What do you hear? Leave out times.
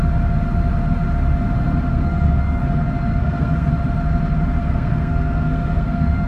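Car ferry's engines running steadily mid-crossing: a low drone with a steady whine held on one pitch over it.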